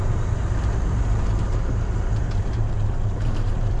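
Semi-truck's diesel engine running under way, heard inside the cab as a steady low drone.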